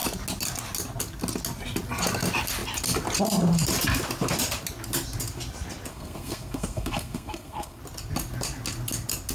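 Toy poodles' claws clicking irregularly on a hard wood-look floor as the dogs run and scramble about, with a brief low vocal sound about three and a half seconds in.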